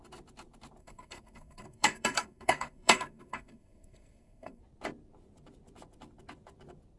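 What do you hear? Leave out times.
Hand work on a printer chassis, with a screwdriver and metal and plastic parts handled as they are fitted back in. Scattered clicks and light knocks come at irregular times.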